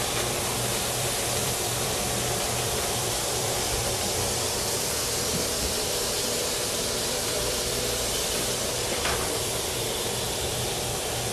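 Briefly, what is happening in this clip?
Butter melting in a hot pan, sizzling with a steady hiss.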